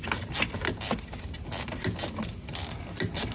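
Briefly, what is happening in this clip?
Stubby ratchet with a 7mm socket clicking in quick runs as it backs off a worm-drive hose clamp on the charge tube, with pauses and a few louder knocks.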